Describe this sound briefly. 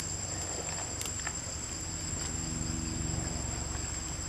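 Insects chirring with one steady high-pitched tone.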